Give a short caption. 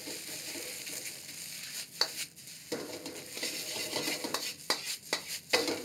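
Beaten egg sizzling in hot oil in a wok.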